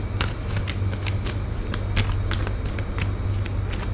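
Tarot deck being shuffled by hand, a run of quick papery card flicks about three a second, over a steady low hum.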